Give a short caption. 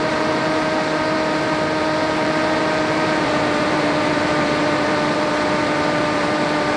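Electric motor and propeller of an FX-61 flying-wing RC plane in flight, recorded by its onboard camera: a steady whine over airflow hiss.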